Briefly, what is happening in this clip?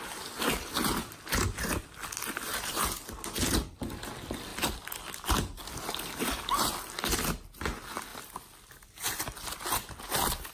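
Hands kneading and stretching glossy slime with clay and glitter mixed in: a dense stream of sticky squelches and small crackling pops.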